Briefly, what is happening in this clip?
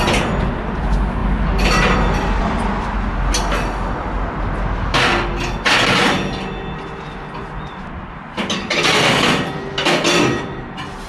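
Metal clinks and knocks of lures being hung on and taken off a toaster oven's wire rack, with the oven's glass door and rack rattling.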